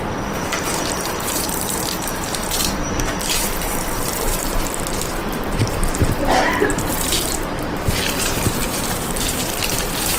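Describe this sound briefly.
Wet squishing and scraping of a spatula stirring thick fermented paste in a plastic tub, with scattered soft clicks.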